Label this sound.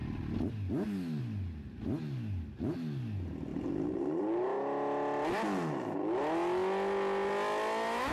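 motorcycle exhaust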